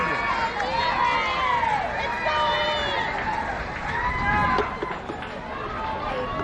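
Several spectators' voices calling and shouting over one another, with one sharp knock about four and a half seconds in.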